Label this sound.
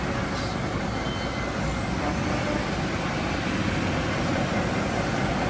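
wheel loader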